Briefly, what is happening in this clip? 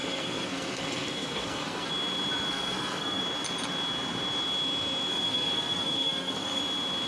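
Steady workshop machinery noise with a high whine that holds one pitch.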